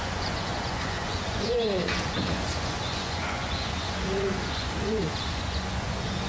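A few short, soft cooing calls from a bird over a low steady hum, with a faint knock about two seconds in.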